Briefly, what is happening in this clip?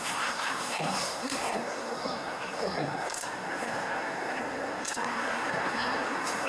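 Scattered clicks and knocks of a car radiator and its plastic fittings being handled in the engine bay, over steady workshop background noise.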